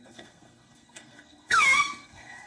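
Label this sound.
air horn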